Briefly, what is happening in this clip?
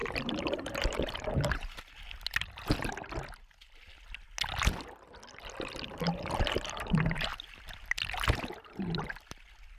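Open-water swimming strokes heard from a camera at and under the lake surface.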